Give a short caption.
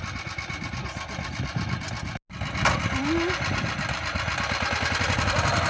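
Motor Sich MB-6 walk-behind tractor's engine running steadily under load, pulling a reversible plough through garden soil.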